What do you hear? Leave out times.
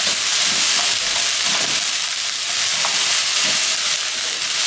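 Chopped cabbage sizzling in a hot frying pan as it is stir-fried, a steady high hiss.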